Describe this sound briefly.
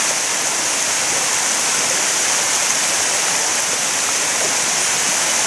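Water spilling over a low concrete sabo (erosion-control) dam and falling into the pool below: a steady, even rush of falling water.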